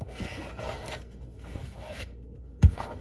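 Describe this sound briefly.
Squeeze-handle metal ice cream scoop scraping soft cookie dough out of a mixing bowl: a run of short scrapes and clicks.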